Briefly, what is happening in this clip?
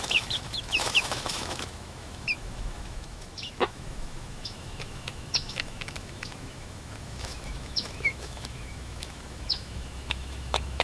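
Chickens peeping and clucking softly while foraging, many short high calls scattered throughout.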